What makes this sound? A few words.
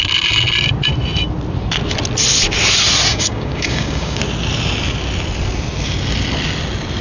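broom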